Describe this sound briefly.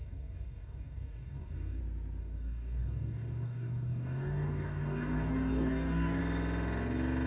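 Camshaft-upgraded 5.7 L Hemi V8 heard from inside the cab: it idles and is held at raised revs while staging.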